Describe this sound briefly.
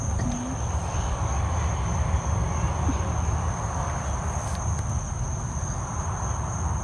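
Steady, high-pitched chirring of a night-time insect chorus.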